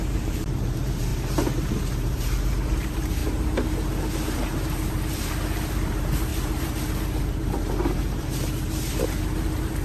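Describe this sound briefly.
Engine on a floating lift-net fishing boat running steadily with a low, even hum.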